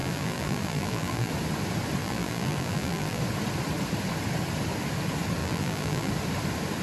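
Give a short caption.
River running fairly strong: a steady rush of flowing water, fullest in the low range and unchanging throughout.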